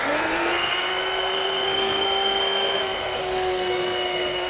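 Electric router with a 1/2-inch mortising bit switched on about a third of half a second in, its whine rising quickly as the motor spins up, then running steadily at full speed while it cuts a hinge mortise into an oak door stile.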